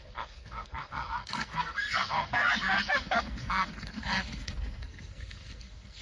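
White domestic geese honking: a run of many short honks, busiest about two to three and a half seconds in, then tailing off.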